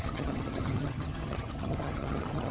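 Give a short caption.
Wind buffeting the action camera's microphone as a Haibike Sduro e-mountain bike rolls fast down a wet, leaf-covered trail, with tyre noise and scattered knocks from the bike over bumps.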